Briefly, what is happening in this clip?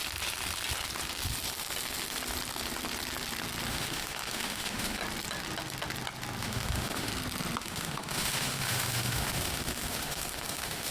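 Egg and glass-noodle patties sizzling on a hot flat-top griddle, a steady crackling hiss, with small clicks and scrapes of a slotted metal spatula against the griddle and plate.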